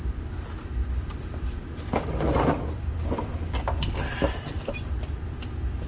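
Hand-tool work on the fasteners of a car's rear diffuser: scattered clicks and knocks, with a short scraping rustle about two and a half seconds in, over a steady low rumble.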